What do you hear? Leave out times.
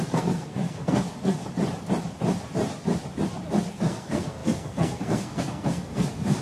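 Steam locomotive chuffing in a rapid, even rhythm with hiss as the train runs.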